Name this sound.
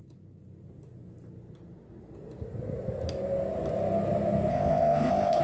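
machine hum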